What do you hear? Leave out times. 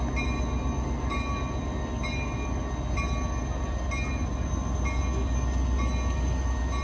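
Diesel-electric locomotive engine idling with a steady low rumble while the locomotive is swung around on a turntable.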